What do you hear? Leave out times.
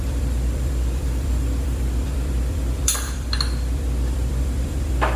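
A metal spoon clinking lightly against a drinking glass a few times.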